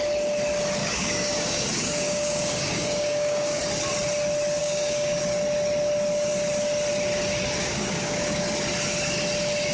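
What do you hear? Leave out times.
A PVC granulating machine line running: a steady mechanical whir and airy hiss with a constant whine over it.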